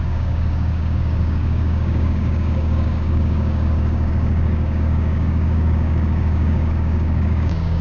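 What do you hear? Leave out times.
Tractor engine running steadily under load while pulling a bush hog rotary mower through tall weeds.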